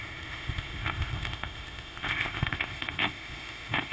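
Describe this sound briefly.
Skis sliding down a groomed snow piste.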